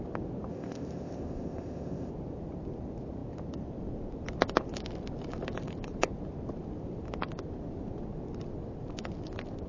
an alder tree with its roots frozen in icy ground
Utenos rajonas, Utenos apskritis, Lietuva, 16 March 2013